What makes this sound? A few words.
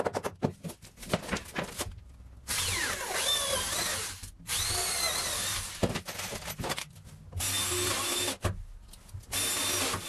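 cordless drill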